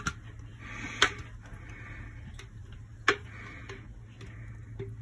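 Silicone spatula scraping fruit purée out of a blender cup into a glass jar: soft repeated scrapes, with a few sharp taps.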